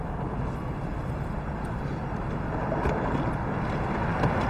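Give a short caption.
Steady traffic hum at a roadside.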